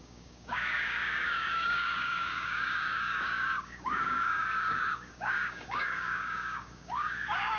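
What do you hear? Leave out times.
A person screaming.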